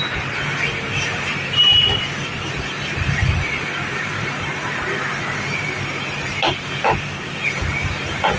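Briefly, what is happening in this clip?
Hot air rework gun blowing a steady hiss of hot air onto a laptop motherboard component to melt its solder, with a low hum underneath.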